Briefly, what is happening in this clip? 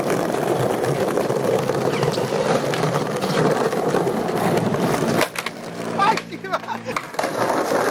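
Skateboard wheels rolling over brick pavers, a continuous gritty rumble.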